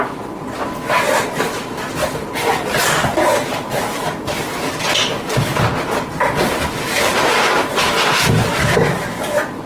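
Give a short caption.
Packaging handled by hand.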